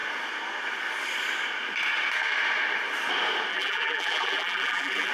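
Ice hockey play: several sharp clacks of sticks and puck over steady rink noise.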